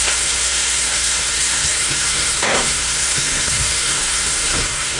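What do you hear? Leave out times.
Chicken pieces frying in ghee in a hot pan, a steady sizzle that shows the pan is up to temperature.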